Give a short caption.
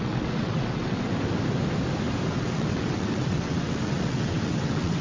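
Waterfall cascading over moss-covered stepped rock ledges: a steady, even rush of falling water.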